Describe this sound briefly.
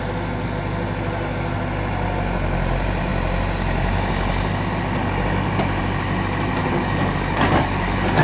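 Diesel engine of a JCB 3DX backhoe loader running steadily while it works.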